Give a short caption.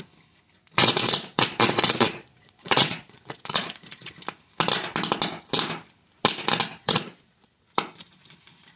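High-voltage current arcing through the charred circuit board between two copper wire electrodes as the carbonised board burns. It goes in irregular sharp crackles and pops, with buzzing stretches of steady low pitch.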